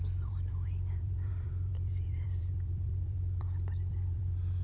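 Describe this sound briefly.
Steady low hum of a car idling, heard from inside the cabin.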